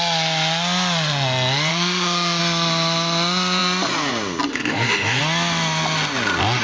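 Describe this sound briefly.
Stihl two-stroke chainsaw running at high revs while cutting through stacked framing lumber, its pitch sagging and recovering under load.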